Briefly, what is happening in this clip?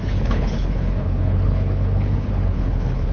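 Scania CN230UB single-deck bus heard from inside the saloon while driving: a low engine rumble that pulls harder for a stretch, with a whine that slowly rises and falls as the speed changes.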